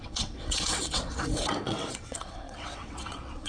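Close-up eating sounds of chatpate, a spicy puffed-rice snack: chewing and crunching with spoons clicking on the plates, scattered short clicks with the sharpest a little over a second in.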